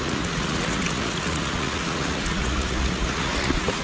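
Wind buffeting the microphone: a steady hiss with gusty low rumble, strongest around two and a half seconds in, and a few faint ticks.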